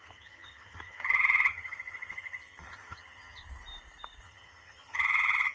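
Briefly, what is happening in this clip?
A frog calling loudly.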